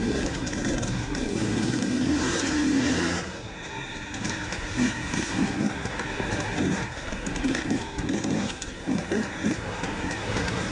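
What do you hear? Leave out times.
2017 KTM 250 EXC two-stroke enduro engine revving up and down over and over as the throttle is worked on tight trail.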